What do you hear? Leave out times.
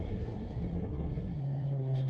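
Caterpillar C15 diesel in a straight-piped Peterbilt running steadily under load.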